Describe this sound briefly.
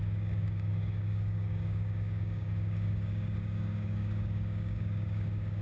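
Aero Adventure Aventura II amphibian's engine and propeller running steadily in cruising flight: a low, even drone.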